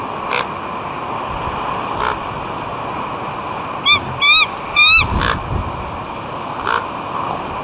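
Female bald eagle on her nest giving three loud, high calls in quick succession about halfway through, each rising and then wavering, as alarm calls while ravens harass her egg. A few fainter, harsher short calls come before and after, over a steady hiss of wind and surf.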